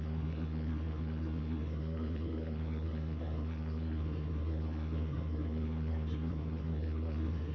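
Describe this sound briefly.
A steady low mechanical hum at a constant level throughout, with a few faint clicks of parts being handled.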